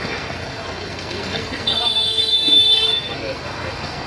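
A vehicle horn sounds once, a steady high-pitched tone lasting about a second, over background street traffic and voices.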